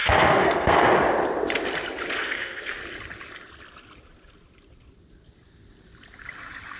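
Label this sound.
shotgun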